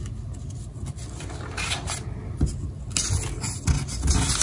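Large sheets of antique magazine paper rustling and rubbing as they are turned over and smoothed flat by hand, in several short rustles mostly in the second half, with a few soft bumps.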